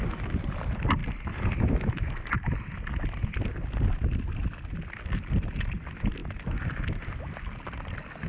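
Wind buffeting the microphone with a steady low rumble, over scattered knocks and clicks of a fish and gear being handled on a kayak's deck.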